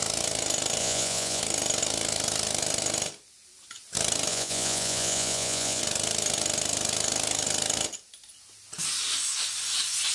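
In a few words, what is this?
rock drill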